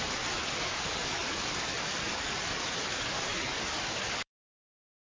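Television static: a steady, even hiss that cuts off suddenly about four and a half seconds in, leaving dead silence.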